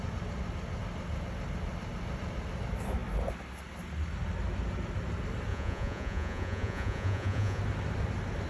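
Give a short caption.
Busy city street traffic: a steady rumble of car, truck and bus engines and tyres on the road below.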